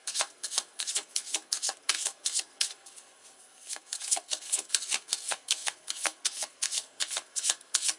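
Tarot deck being shuffled by hand: a quick run of sharp card taps, about four a second, broken by a pause of about a second a little before the middle.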